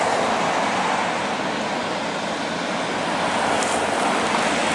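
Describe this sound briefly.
Highway traffic passing close by, with cars, a road train and heavy trucks going by one after another.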